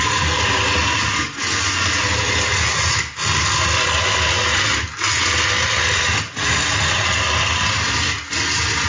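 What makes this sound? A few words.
toy car motor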